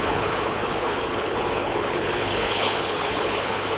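Batter-coated suliyam balls deep-frying in hot oil in a steel pan: a steady sizzling hiss.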